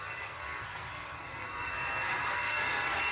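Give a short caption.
Aircraft flying past.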